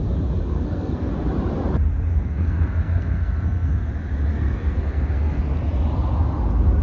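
Outdoor street ambience: a steady hiss of distant road traffic over a low wind rumble on the microphone. The background shifts abruptly about one and a half seconds in, and a vehicle swells and fades in the middle.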